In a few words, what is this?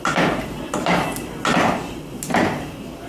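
spoon stirring pot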